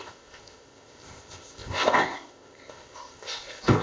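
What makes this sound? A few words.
knife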